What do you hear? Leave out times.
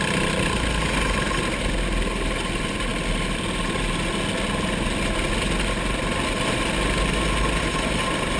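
Racing kart's small single-cylinder engine running steadily at speed, heard from on board, its level swelling and dipping around the dirt oval.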